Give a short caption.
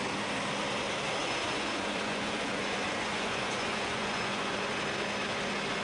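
A heavy engine running steadily close by: a loud, constant drone with a steady hum.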